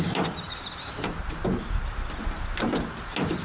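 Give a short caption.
Plastic tail light housing of a Ford F-250 being worked loose by hand, giving a series of sharp knocks and scrapes against the truck body, about eight in all.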